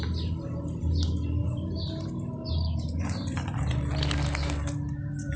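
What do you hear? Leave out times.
Small birds chirping, short high calls repeated throughout, over a low steady rumble, with a few light clicks from handling plastic toys and a plastic bag.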